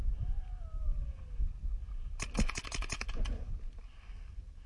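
Paintball marker firing a rapid string of about ten shots in roughly a second, about halfway through, over wind rumbling on the microphone.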